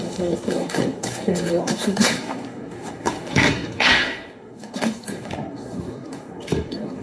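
A deck of tarot cards being shuffled by hand: a run of short, sharp card clicks and flicks, with one louder knock about three and a half seconds in, then fainter clicks as the cards are handled.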